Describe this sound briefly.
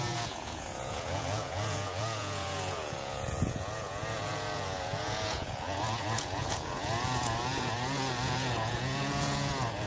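Stihl petrol string trimmer cutting grass, its engine revving up and down over and over as the throttle is worked.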